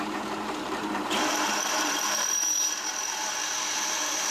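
Drill press running at 2500 RPM with a 1/4-inch twist bit drilling into 3/8-inch aluminium plate. About a second in, a steady high whine joins the running sound as the bit cuts the metal.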